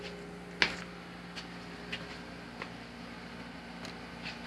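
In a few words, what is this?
model train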